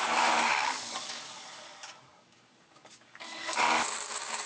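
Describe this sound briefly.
Wood lathe spinning a basswood disc while a turning tool cuts across its face: a steady hiss and rasp of shavings peeling off over the lathe's hum.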